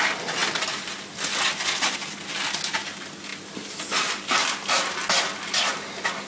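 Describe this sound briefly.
Kittens playing: quiet, irregular bursts of scratching and rustling from their paws and claws.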